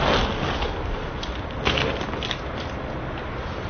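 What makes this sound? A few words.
bus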